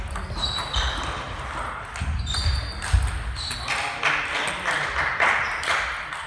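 Plastic table tennis balls clicking off bats and tables, a string of separate sharp ticks with a short high ping, some from this table and some from neighbouring tables, echoing in a large hall. A wash of hall noise and distant voices rises about three and a half seconds in.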